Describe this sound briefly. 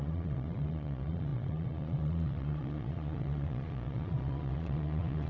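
A car's engine and road noise heard from inside the cabin while driving in street traffic: a steady low hum.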